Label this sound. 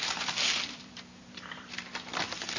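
paper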